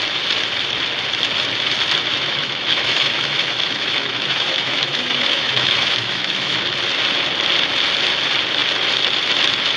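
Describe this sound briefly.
Heavy rain falling on a moving car, heard from inside the cabin: a dense, steady hiss.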